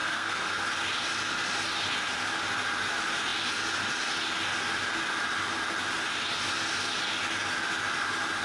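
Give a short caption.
Lathe running with a slit plastic-pipe lap, charged with lapping compound, spinning inside a miniature steam locomotive cylinder bore.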